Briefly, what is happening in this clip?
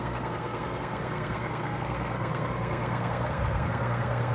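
Detroit Diesel two-stroke bus engine running at idle with a steady low drone and a pulsing beat.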